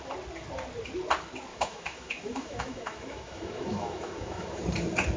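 Scattered sharp knocks and clicks, about half a dozen in the first three seconds, then a few dull thumps near the end, with faint muffled voices: apartment noise which the recorder takes for the upstairs neighbours.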